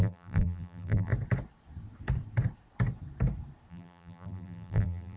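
Typing on a computer keyboard: irregular key clicks, a few to several a second, with short pauses between runs.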